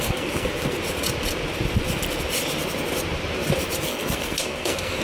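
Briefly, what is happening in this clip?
A small bristle brush scrubbing the RAM slots of a laptop's memory bay, faint scratchy strokes that come and go.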